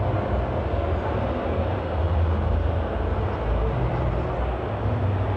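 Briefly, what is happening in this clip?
Steady crowd chatter and hall noise.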